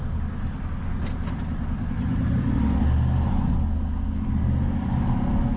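Four-wheel drive's engine running steadily as it drives along a tight bush track, the low rumble swelling a little midway, with a few light knocks.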